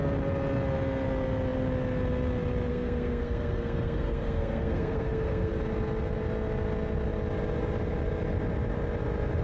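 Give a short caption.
Honda CBR1000RR Fireblade inline-four with a Yoshimura exhaust, heard from the rider's seat over wind rush.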